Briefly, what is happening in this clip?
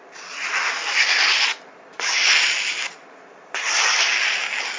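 Kitchen knife with a mirror-polished edge slicing through a hand-held printed catalogue page: three long drawn slices.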